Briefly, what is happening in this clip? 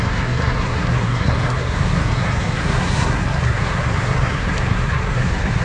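Shibaura D228 compact tractor's diesel engine idling steadily, an even low hum with no revving.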